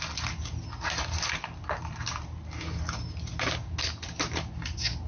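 Small plastic toy packaging handled in the hands: faint crinkling with scattered small clicks.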